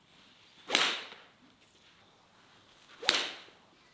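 Golf club swung hard through the ball off a range mat: two sharp strikes with a swish, a little over two seconds apart.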